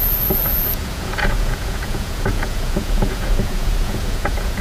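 Underwater ambience picked up by a submerged camera: faint, irregular small clicks and ticks about once a second, with a thin high-pitched whine for about a second near the start.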